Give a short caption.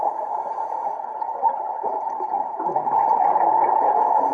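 Muffled underwater ambience heard through a camera housing.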